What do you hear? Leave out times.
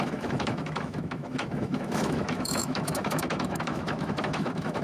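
Class 3 land yacht rolling on rough concrete.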